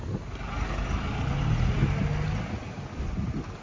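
A car driving along a road: steady road and engine noise with some wind, and a faint low engine tone about halfway through.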